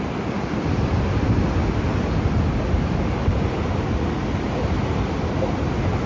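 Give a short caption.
Ocean surf breaking and washing in, with wind buffeting the microphone.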